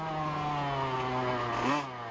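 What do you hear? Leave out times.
Motocross bike engine running hard under the rider, its pitch rising and falling several times as the throttle opens and closes.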